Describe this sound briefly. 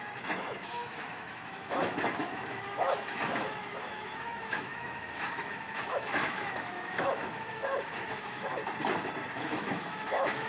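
A 2016 Autocar ACX garbage truck with a CNG engine and a Dadee Scorpion automated side-loader works a curbside pickup. The engine rises and falls in pitch as the arm cycles, and there are repeated sharp knocks as carts are handled and dumped.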